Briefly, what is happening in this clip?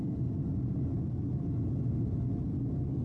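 Jet airliner cabin noise in flight: the engines and the airflow over the fuselage make a loud, steady, even rumble that doesn't change.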